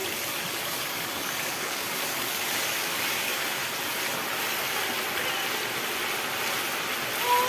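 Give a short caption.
Marinated mutton pieces deep-frying in hot oil in an aluminium karahi over a wood fire, the oil sizzling and bubbling steadily.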